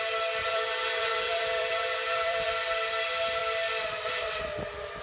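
Steam whistle of Tweetsie Railroad No. 12, a 4-6-0 narrow-gauge steam locomotive, blowing one long, steady blast with several notes sounding together as a chord.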